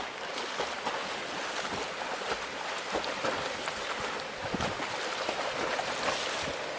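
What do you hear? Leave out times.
A swimmer doing front crawl in a pool: arms and kicking feet splashing the water in a steady run of irregular splashes.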